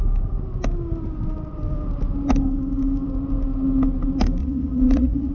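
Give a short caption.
Wind rumbling on the microphone of a camera rigged to a parasail in flight.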